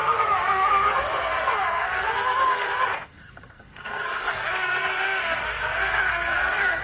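Tamiya High-Lift F-350 RC scale crawler's electric motor and gearbox whining as it crawls, the pitch wavering up and down. The whine cuts out briefly twice, just after the start and about halfway through.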